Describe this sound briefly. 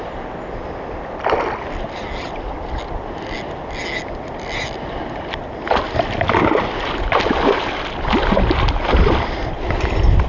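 Flowing river water with irregular splashes and sloshes at the surface as a hooked grilse, a young Atlantic salmon, is played on a fly rod.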